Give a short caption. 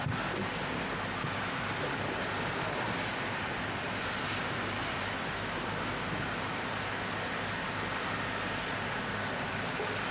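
Steady rushing hiss like running water.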